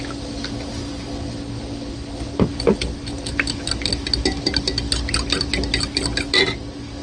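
A metal utensil beating an egg and milk mixture in a bowl, clinking quickly against the bowl's sides several times a second, starting about two and a half seconds in and ending with one louder clink.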